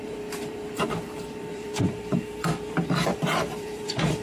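Kitchen knife slicing banana blossom on a chopping board, the blade hitting the board in sharp taps, about one a second at first, then several in quick runs. Near the end the knife scrapes the cut slices off the board.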